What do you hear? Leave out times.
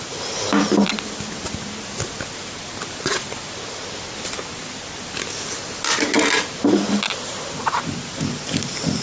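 Plastic back cover of an LG L40 phone being pried off and handled, its clips snapping loose in a series of sharp clicks and small knocks.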